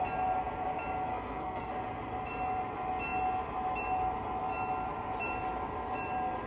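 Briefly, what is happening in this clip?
O scale model diesel locomotives running on the layout, their onboard sound systems playing a steady diesel engine drone with a bell ringing in an even repeating beat, over the rolling of wheels on three-rail track.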